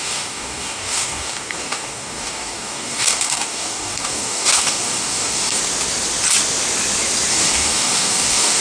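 Sharp metallic clicks and clinks as hands work inside a small steel folding stove box: a quick cluster of three a few seconds in, then two single louder clicks, the loudest about two-thirds of the way through. A soft steady hiss grows underneath from about halfway.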